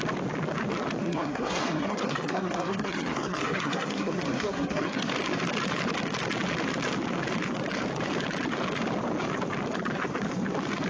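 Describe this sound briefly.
Wind blowing on a microphone with no foam windscreen, a loud, steady rush of noise.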